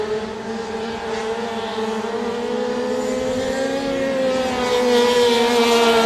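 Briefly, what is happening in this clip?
Small 85cc speedway motorcycles racing on a dirt oval, their engines running hard with the pitch wavering as the riders throttle through a corner.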